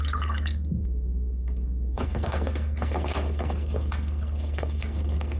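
A packet of Korean frying mix crinkling as it is picked up and tipped to pour the powder out, with a run of crackles and one sharp crackle partway. A brief rustle comes just before.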